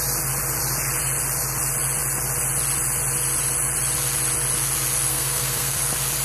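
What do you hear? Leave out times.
Pressure washer running: a steady engine hum under the hiss of a high-pressure water jet from a long wand blasting grime off a concrete sidewalk.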